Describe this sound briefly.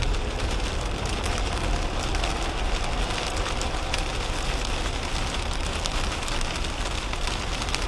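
Heavy rain pattering on the windshield and roof of a 2010 Toyota Camry at highway speed, heard from inside the cabin over a steady low rumble of tyres on wet road.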